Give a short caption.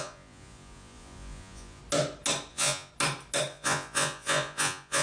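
Ratchet wrench clicking as a bolt on a sculpture armature's metal rod clamp is worked.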